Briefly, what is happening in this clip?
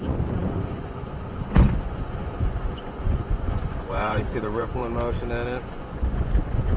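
Strong wind rumbling and buffeting the microphone in a storm near a tornado.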